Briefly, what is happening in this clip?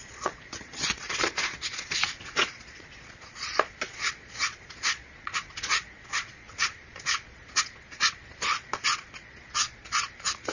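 Sandpaper rubbed back and forth over the scuffed foam of a Yeezy Foam Runner, sanding down the torn, raised foam along the damaged strip.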